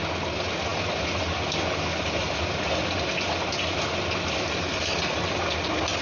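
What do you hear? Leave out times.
Chicken and potato curry bubbling at a simmer in a pan: a steady hiss with scattered small sharp pops.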